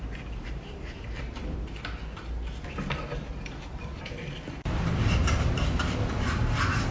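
Bristle paintbrush applying wood stain to a carved wooden toy car, a run of small clicks and scrapes as the bristles dab and stroke the wood. About halfway through the sound gets louder and a low steady hum comes in under the strokes.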